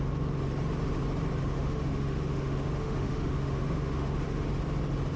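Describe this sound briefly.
Helicopter running steadily: an even, unchanging hum of engine and rotor with several steady tones in it.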